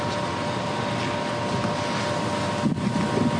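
Steady low rumbling room noise carried by an open microphone, with a faint steady hum of two tones running through it; a few low bumps near the end.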